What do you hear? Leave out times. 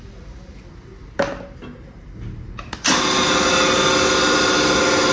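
Electric motor fitted with a thin abrasive cut-off disc, grinding a steel knife blank.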